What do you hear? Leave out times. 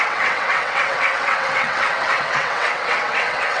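Model railway trains running on the layout.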